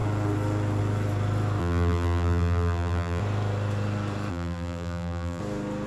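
Petrol lawn mower engine running steadily at an even pitch with a strong low hum, getting a little quieter about halfway through.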